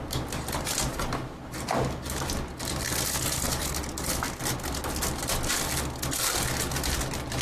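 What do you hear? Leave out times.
Plastic wrapper of a Panini Absolute football card pack being torn open and crinkled, with sharp clicks and rustles of the cards being handled.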